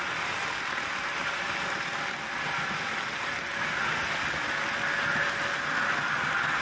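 HO-scale model trains running over the track, a steady rolling noise with a faint hum. It grows louder over the last few seconds as a red diesel locomotive passes close on the near track.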